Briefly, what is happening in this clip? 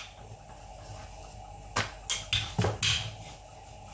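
Wooden rolling pin rolling out paratha dough on a board. A few sharp knocks of the pin against the board.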